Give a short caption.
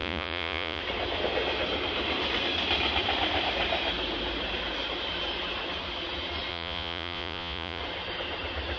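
Double-stack container freight train rolling past.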